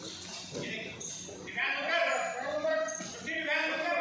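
People's voices talking and calling out, with no words made out; they grow louder about halfway through.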